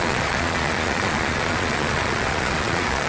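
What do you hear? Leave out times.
Steady rain falling on banana leaves and dense foliage, an even hiss of drops.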